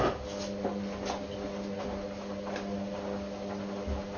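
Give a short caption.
Clinks and knocks of kitchen items (jars, a utensil holder, a wooden cutting board) being picked up and set down on a stone worktop while it is cleaned, several sharp knocks scattered through.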